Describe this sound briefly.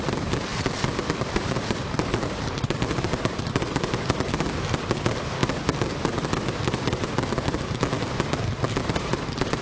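Aerial fireworks in a finale barrage.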